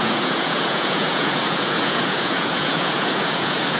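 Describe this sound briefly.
Steady rushing noise of the Colorado River in flood, pouring through a long rapid.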